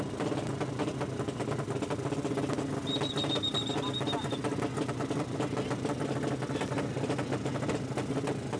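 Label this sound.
motorcycle engine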